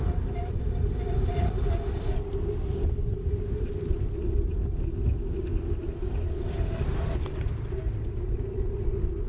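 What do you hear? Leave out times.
Bicycle rolling along an asphalt path at speed: a steady hum from the tyre on the tarmac over a constant low rumble of wind buffeting the microphone.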